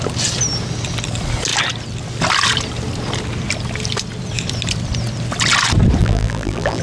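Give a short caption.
Water splashing and sloshing in the bottom of a wooden dugout boat as hands work in it, several short splashes.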